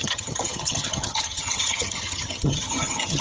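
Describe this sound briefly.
Hand-cranked meat grinder mincing raw meat: wet squelching as the meat is forced through the plate, with irregular knocks and clicks from the turning crank.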